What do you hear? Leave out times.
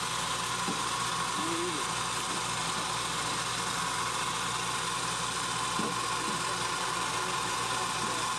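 Spinning-head centrifugal mortar caster running as it slings lining onto the manhole walls: a steady high whine over a loud, even hiss, with an engine running underneath.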